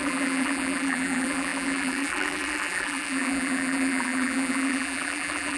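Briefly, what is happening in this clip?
FPV quadcopter's motors and propellers whining in flight, the pitch dipping and climbing again several times as the throttle changes and holding steadier later on.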